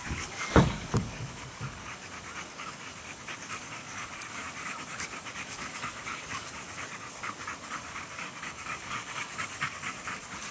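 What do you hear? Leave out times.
A puppy panting fast and rhythmically, hot after running.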